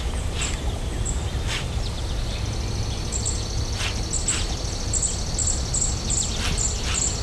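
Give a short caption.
Birds calling outdoors.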